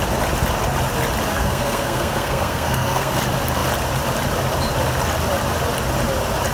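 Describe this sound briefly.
Paddle steamer under way on the river: water rushing and churning along the hull, with a steady low hum from the boat's machinery underneath.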